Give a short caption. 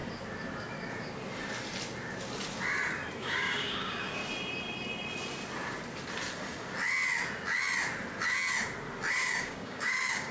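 A crow cawing.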